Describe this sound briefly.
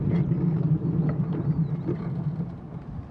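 Miniature railway train running on its track.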